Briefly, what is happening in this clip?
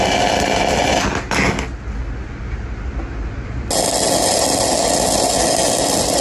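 Stick-welding arc of a 3/32 E6010 electrode at about 70 amps running a root pass on 4-inch steel pipe: a steady, harsh crackle and sizzle.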